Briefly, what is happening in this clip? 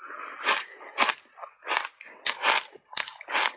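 Shaved ice being chewed in big mouthfuls.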